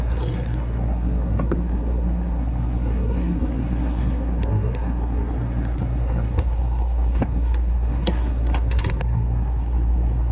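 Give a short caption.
Steady low drone of the fishing boat's engine running, with scattered light clicks from rods and reels being handled.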